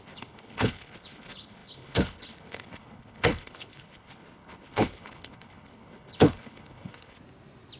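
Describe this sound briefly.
Small hand axe chopping into the trunk of a standing tree.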